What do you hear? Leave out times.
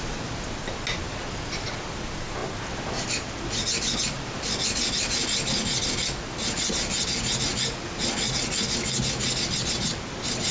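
A small namazori kogatana blade rubbed back and forth on a wet natural Japanese waterstone during medium-grit sharpening. A fine, hissy scraping comes in runs of quick strokes with short pauses between them.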